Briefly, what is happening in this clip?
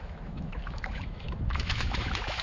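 A hooked redfish thrashing and splashing at the water's surface beside the kayak, in two spells.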